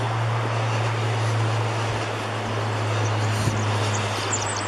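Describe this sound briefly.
Steady rush of a forest creek flowing through a canyon.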